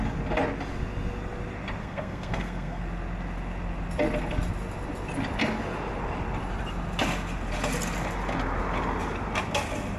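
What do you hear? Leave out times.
Backhoe loader's diesel engine running steadily while its bucket digs into soil and rock.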